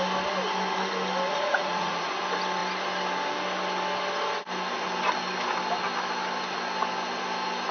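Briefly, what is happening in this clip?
Steady whining drone of running machinery with scattered clanks and knocks.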